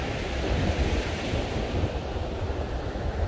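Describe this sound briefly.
Steady rush of ocean surf mixed with wind buffeting the microphone.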